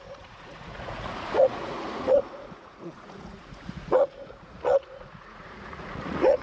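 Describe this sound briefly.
Small waves breaking and washing over a pebble beach in surges.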